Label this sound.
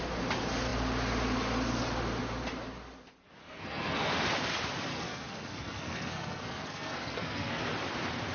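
rumble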